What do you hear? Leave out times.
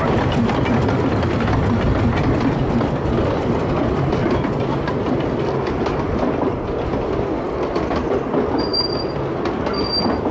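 Narrow-gauge steam locomotive and its coaches running past, the wheels clicking over the rail joints.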